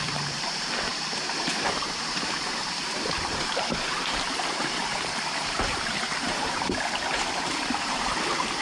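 Shallow jungle stream trickling over rocks, under a steady high-pitched insect drone, with a few sharp footfalls on stones, the loudest about six and a half seconds in.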